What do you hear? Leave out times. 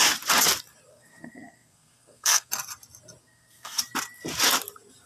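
A few short, rough scraping and rubbing noises in separate bursts.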